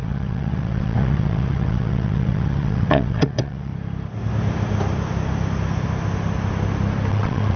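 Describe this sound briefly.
BMW 335i's turbocharged inline-six idling steadily, a low even rumble.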